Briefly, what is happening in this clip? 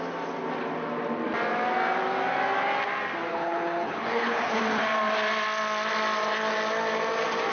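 GT race cars with V8 engines, a Mercedes SLS AMG GT3 and Ferrari 458s, passing one after another at speed, engine pitch repeatedly rising and falling through gear changes and braking for corners.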